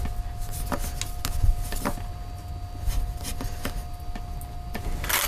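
Craft knife cutting a soft air-dry clay coil into short pieces on a canvas-covered work board: a few faint taps of the blade, then a brief louder scrape about four and a half seconds in.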